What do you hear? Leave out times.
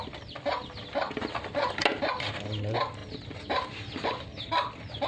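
Puppies eating rice from a shared tub: rapid chewing, smacking and lapping.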